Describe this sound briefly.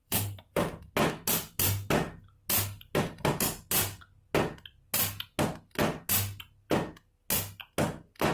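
A hand-and-pen tabletop groove: flat-palm slaps on a glass-topped table give the low beats, alternating with the high taps of a clear plastic pen barrel, in a steady four-beat rhythm. Extra high taps fill beat 4 as a variation on the basic pattern.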